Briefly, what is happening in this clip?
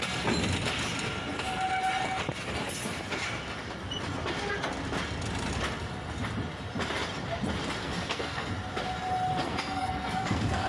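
Passenger train coaches running over the track, heard from an open coach door: a steady rumble with frequent clicks and knocks as the wheels cross rail joints and points. A few thin, steady high-pitched tones sound over it.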